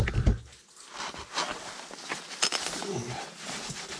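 Handling noise of a GoPro camera being set down: rubbing and bumping for the first second or so, then a few faint clicks and scrapes against rough lava rock.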